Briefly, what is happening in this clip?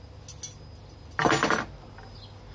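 Small bent metal-rod stove accessories (trivet and toaster pieces) clinking as they are shaken out of a small cloth bag onto a wooden table: a few light clinks.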